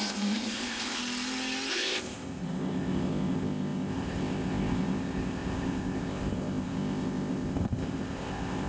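Turbocharged BMW E30's M50 straight-six accelerating hard from inside the cabin, its pitch rising with a loud rush of noise that cuts off suddenly about two seconds in as the throttle is lifted. The engine then runs at a steadier, lower pitch, with one sharp knock near the end.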